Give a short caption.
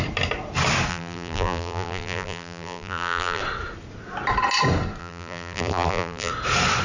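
Hand screwdriver scraping and grinding in irregular bursts as it turns out the small screws holding a circuit board inside a metal stage-light housing, with rubbing from the board and wires being handled.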